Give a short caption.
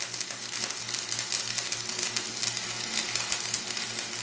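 Stick (rod) arc welding of a steel joint.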